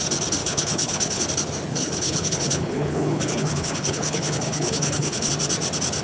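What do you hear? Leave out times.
Felt-tip marker scratching and rubbing on paper in rapid back-and-forth strokes as an area is coloured in solid. Faint and steady, with a few brief pauses between bursts of strokes.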